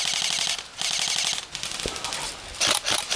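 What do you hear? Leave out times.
Airsoft electric guns firing.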